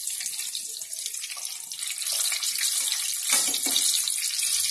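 Gram-flour-battered green chillies deep-frying in hot oil: a steady crackling sizzle, with a short knock about three and a half seconds in as they are turned in the kadai.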